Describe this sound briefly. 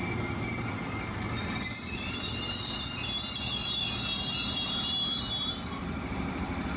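Ex-JR 205 series electric commuter train running along the platform, with a steady rumble of wheels and motors.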